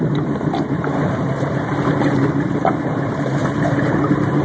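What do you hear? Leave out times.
Boat engine running steadily under a wash of wind and water noise, with a few faint clicks.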